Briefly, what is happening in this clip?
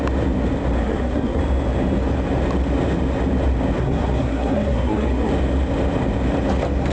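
Passenger train running at speed, heard from inside the carriage: a steady low running noise of wheels on rails and the moving coach.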